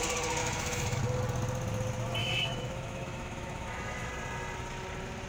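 City street traffic, with motorcycle and car engines passing close by. A short horn beep sounds about two and a half seconds in.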